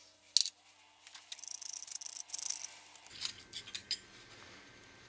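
Small metal-on-metal handling sounds from an adjustable thread-cutting die and its die holder being set by hand: a sharp click about half a second in, then a run of light metallic clinking and scraping, then a few more clicks.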